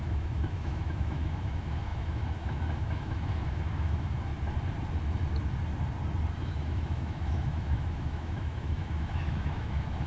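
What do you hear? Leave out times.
Freight train of covered grain hopper cars rolling past at a distance, a steady low rumble.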